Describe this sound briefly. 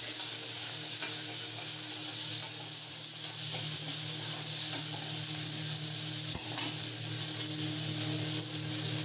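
Chopped onions frying in hot oil with cumin seeds in a steel kadhai: a steady sizzle, with a few short clicks.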